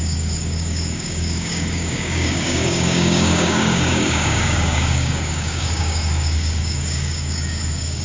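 Insects chirring steadily in a fast pulsing high band, over a low hum. A louder rumble swells and fades about one to five seconds in, like a vehicle passing.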